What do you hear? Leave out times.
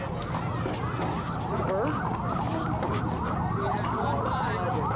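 Overlapping voices of players and spectators calling out and chattering, with occasional sharp knocks of a ball struck by a solid paddle during a rally.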